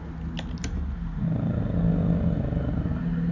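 A few computer keyboard keystrokes just under half a second in, then a low, steady hum.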